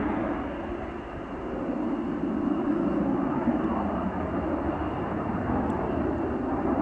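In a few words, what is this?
jet aircraft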